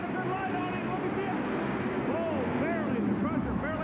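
Monster truck engines running hard in a side-by-side drag race, a loud steady rumble with many voices from the arena crowd yelling over it.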